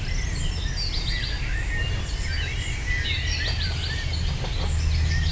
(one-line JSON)
{"title": "rural atmosphere, a. m. - Propach, rural atmosphere, 4 a. m.", "description": "recorded june 1, 2008 - project: \"hasenbrot - a private sound diary\"", "latitude": "50.85", "longitude": "7.52", "altitude": "263", "timezone": "GMT+1"}